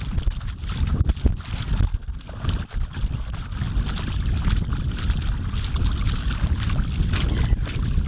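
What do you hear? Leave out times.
Wind buffeting the microphone, with the splashing of bare feet wading through shallow water.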